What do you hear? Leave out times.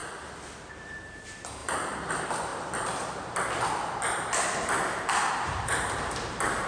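Table tennis rally.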